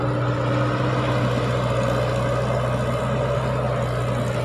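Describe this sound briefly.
Caterpillar E120B hydraulic excavator's diesel engine running steadily under digging load, its loudness swelling and easing a few times as the bucket works.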